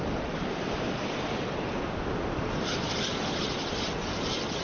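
Sea surf washing on the shore with wind buffeting the microphone, a steady rushing noise; a rougher high hiss joins about halfway through.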